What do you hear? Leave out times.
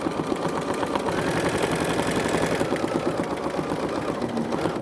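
Bernina sewing machine free-motion quilting at speed.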